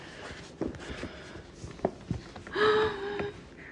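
A fabric handbag being handled and lifted: soft rustling with a few light clicks, likely from its handle fittings. About two and a half seconds in comes a short held vocal 'ooh'.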